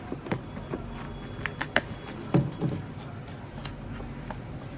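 Hands handling thin plastic toy parts of a light-up windmill: irregular clicks, taps and plastic crinkling, busiest and loudest around two seconds in.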